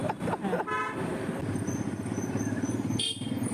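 A road vehicle's horn toots briefly about half a second in, with a second short, higher toot near the end, over the steady running of a motor vehicle engine in street traffic.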